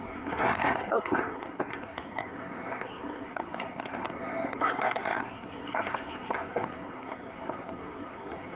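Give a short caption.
Footsteps crunching through dry leaf litter and twigs on a forest floor, with rustling from the handheld phone moving. Irregular crackles run throughout.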